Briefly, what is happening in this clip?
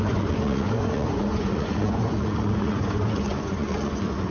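Steady low mechanical hum of a moving walkway running, with a few faint clicks.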